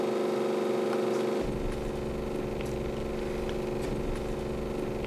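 A steady electrical or mechanical hum, with a deeper low rumble joining about one and a half seconds in.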